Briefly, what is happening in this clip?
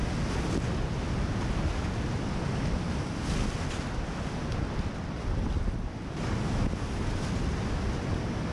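Whitewater rapids rushing loudly and steadily around a kayak, heard from a camera on the boat, with wind on the microphone and a few brief splashes.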